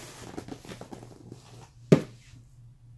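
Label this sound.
handling noise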